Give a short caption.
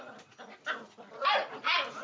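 Australian Terrier puppies yapping in a quick series of six or seven short, high barks.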